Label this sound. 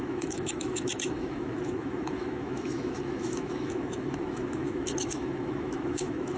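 tweezers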